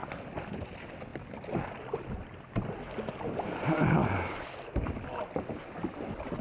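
Kayak moving through the water: water sloshing and splashing about the hull with scattered short knocks, and a louder rush of water about four seconds in.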